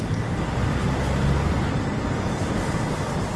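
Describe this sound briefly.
City street ambience: road traffic passing with a steady low rumble that swells and fades.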